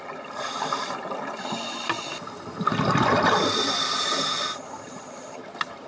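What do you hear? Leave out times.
Scuba diver's regulator breathing heard underwater.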